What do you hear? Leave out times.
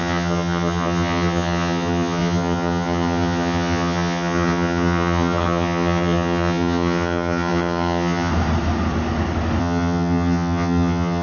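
Diesel engines of loaded Hino trucks labouring slowly uphill, a deep steady rumble whose pitch shifts gradually, mixed with road traffic.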